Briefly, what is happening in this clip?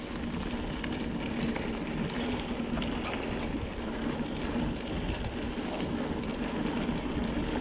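Mountain bike riding over a rough dirt singletrack: continuous rumbling and rattling from the tyres and bike, with wind noise on the camera microphone and a steady low hum underneath.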